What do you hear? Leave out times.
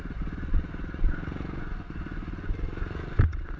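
Dirt bike engine running at low revs while the bike crawls over rock ledges, with frequent sharp knocks and clatter as it bumps over the rock.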